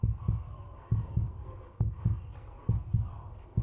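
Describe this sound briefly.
Heartbeat.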